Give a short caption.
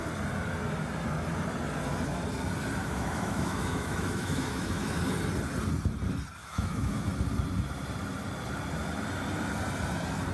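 Propane gas torch burning with a loud, steady roar as it singes a slaughtered pig's hide.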